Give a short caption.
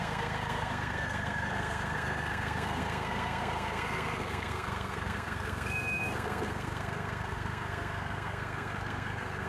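Land Rover Defender V8 engine running at low revs under load as the 4x4 crawls up a rock step.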